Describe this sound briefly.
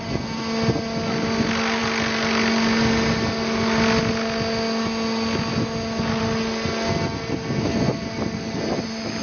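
Radio-controlled scale model helicopter flying: a steady drone of rotor and motor with a constant pitched hum and a fainter high whine.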